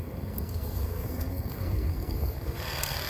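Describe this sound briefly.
Choppy lake water lapping against a wooden dock, with a low rumble of wind on the microphone.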